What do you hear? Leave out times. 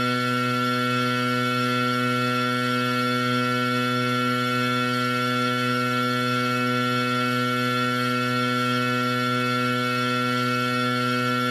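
A steady, unchanging hum made of several held tones at once.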